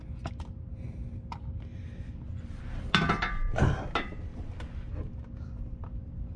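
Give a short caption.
Blue-handled pliers gripping and turning a spin-on oil filter: scattered small metal clicks and scrapes as the jaws slip and bite on the filter can.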